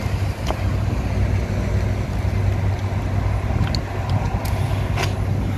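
Steady low mechanical hum throughout. A few short clicks and hisses come as an air hose chuck is pressed onto a car tyre valve: about half a second in, and several times between about three and a half and five and a half seconds in.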